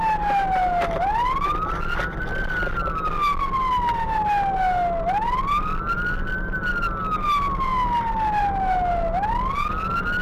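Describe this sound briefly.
Fire engine siren on a wail.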